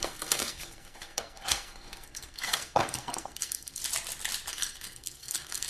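Clear plastic trading-card wrapper crinkling and crackling as hands open it and handle the football cards inside. The crackles come in quick irregular bursts and are loudest just after the start.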